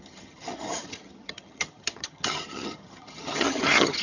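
Handling noise: scattered light clicks and taps, then close rubbing and scraping for about a second near the end as a hand brushes over the microphone.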